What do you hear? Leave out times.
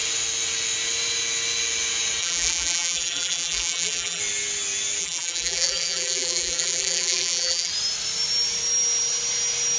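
Handheld electric angle grinder running continuously as it cuts along the edge of a fibreglass loster mould to open it. The motor whine sags in pitch several times as the disc bites into the mould under load and rises again each time it frees up.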